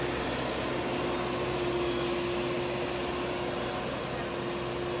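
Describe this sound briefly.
JCB backhoe loader's diesel engine running steadily at close range as the machine rolls slowly past, with a steady whine held over the engine noise.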